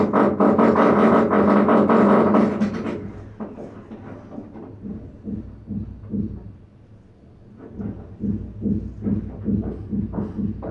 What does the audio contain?
Sound effects > Other mechanisms, engines, machines
Heavy drilling and hammering works in apt. Zone 1
Three neighboring apartments decided to remodel simultaneously, and far from being angry, I decided to record a few minutes of the torture and share it with all of you, sonic nerds of the world. Perhaps the annoyance that will accompany me for a month will be useful to someone who needs this for a project. The package includes three zones: the hammering zone, the drilling zone, and an intermediate zone where both fight equally to drive the other neighbors crazy. Enjoy the horror.
constructing, remodel, drilling, hammering, tools, demolition